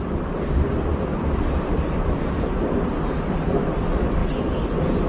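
Small birds chirping, short high calls often in quick pairs, repeating every second or so over a steady outdoor background hiss.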